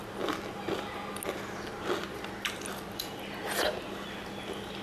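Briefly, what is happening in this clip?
Close-up eating sounds: crunching and chewing of food, with crisp fried papad among it, and fingers mixing rice on a steel plate.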